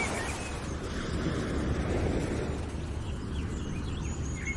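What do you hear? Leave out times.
Outdoor nature ambience used as background.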